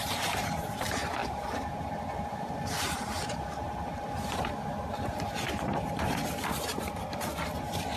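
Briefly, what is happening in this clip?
Handling of a CD album and its packaging: photobook pages turned, plastic wrap rustled and card stock shifted, giving scattered light clicks, scrapes and rustles. A faint steady tone runs underneath.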